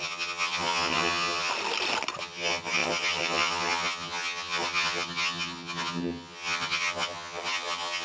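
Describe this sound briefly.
Fishing reel being cranked under the load of a hooked carp: rapid mechanical clicking that stops and starts several times. The angler says the reel is about to give out.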